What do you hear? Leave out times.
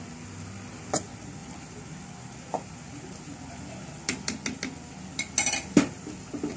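Spoons clinking and knocking against a clay cooking pot as sauce is spooned into frying cuttlefish and the pan is stirred.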